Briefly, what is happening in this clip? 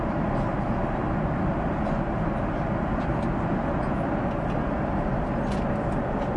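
Steady cabin noise inside a Boeing 777-300 airliner, air rushing and engines running.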